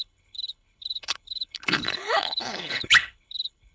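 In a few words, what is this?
cricket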